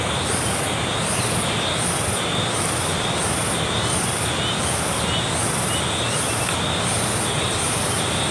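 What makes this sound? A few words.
insects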